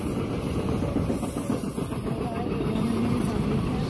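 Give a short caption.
A SEPTA Silverliner IV electric multiple-unit commuter train passes close by with a steady rumble of steel wheels on the rails and rushing air.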